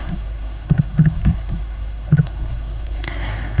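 Scattered clicks of a computer keyboard and mouse, a few quick taps at a time.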